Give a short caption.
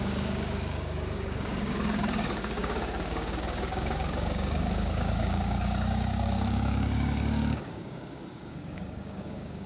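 Modified tractor's diesel engine running as it drives over loose dirt, mostly steady.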